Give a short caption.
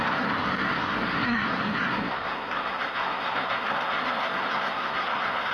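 Battery-powered Plarail toy trains running on plastic track: a steady motor hum with a busy rattling clatter of the wheels over the track.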